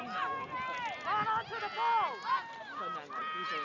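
Several high-pitched voices shouting and calling over one another, with long held and falling cries but no clear words.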